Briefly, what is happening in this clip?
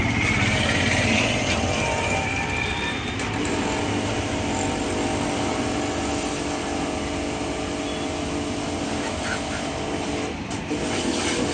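A 3 HP Btali BT 1800 HPW pressure washer running: its pump hums steadily under the hiss of the high-pressure water jet striking a scooter's bodywork.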